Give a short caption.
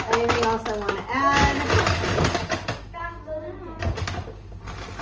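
Voices talking, over knocks and clatter of kitchen items being moved about and set down.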